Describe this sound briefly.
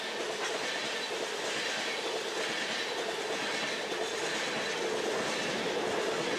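Oil tank cars of a freight train rolling past close by, their wheels clicking over rail joints in a steady, even clickety-clack.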